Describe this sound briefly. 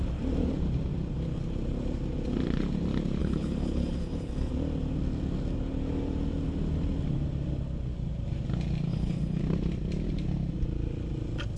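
Suzuki RM-Z 450's single-cylinder four-stroke engine running on board while riding a rough dirt trail, its note rising and falling with the throttle. A few sharp clicks and knocks cut through.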